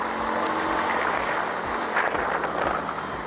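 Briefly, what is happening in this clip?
Fuel-injected Nevada 250 chopper motorcycle engine pulling under way.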